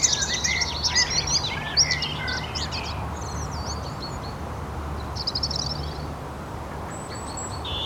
Birds of Corcomroe Abbey, Co. Clare, Ireland
spring birds near the abbey ruins
Munster, Republic of Ireland